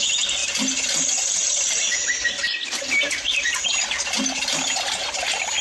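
Small birds chirping in quick, repeated calls, with insects trilling.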